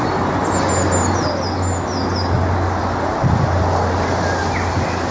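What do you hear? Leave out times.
Small birds chirping in short repeated notes over the steady low hum of a distant Great Northern Class 313 electric multiple unit approaching along the line.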